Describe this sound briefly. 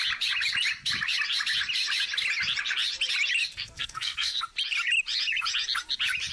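Dense, continuous chorus of yellow-vented bulbuls (trucuk) and sooty-headed bulbuls (kutilang), many birds chattering and calling over one another, used as a bird-trapping lure recording.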